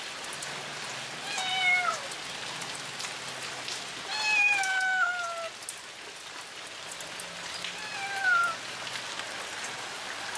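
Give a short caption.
Steady rain falling.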